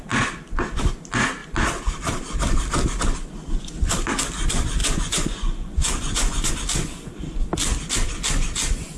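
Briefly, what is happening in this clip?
Kitchen knife chopping fresh chives on a wooden cutting board.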